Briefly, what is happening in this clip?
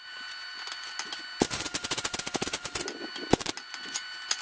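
MIG welder laying short welds on the steel of a cut propane tank, a fast, crackling sizzle of the arc in three bursts.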